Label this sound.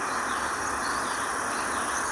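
insects and birds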